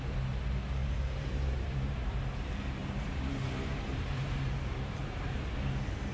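Steady low engine drone holding a few deep tones without change.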